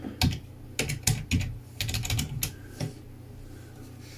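Typing on a computer keyboard: irregular runs of quick key clicks that stop about three seconds in.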